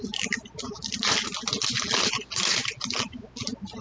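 Plastic wrapping on a Mini Brands surprise ball crinkling and tearing as it is picked and peeled off by hand, in quick irregular crackles that are loudest in the middle.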